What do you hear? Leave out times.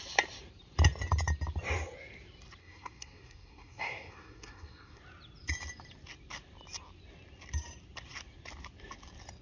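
Hard breathing from a set of kettlebell jerks, a string of forceful exhalations, with scuffs and footsteps crunching on gravel. A few dull thuds come as the heavy kettlebells are set down on the ground.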